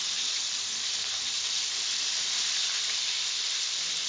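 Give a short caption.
Chicken wings deep-frying in a steel wok of hot oil, a steady sizzle.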